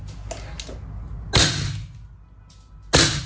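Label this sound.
airsoft rifle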